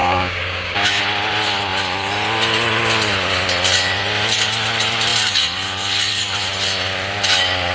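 Gas-powered weed eater fitted with a circular saw blade, its engine running at high revs as the blade cuts through leafy brush. The engine pitch keeps dipping and recovering under load, over a hiss of shredding leaves and stems.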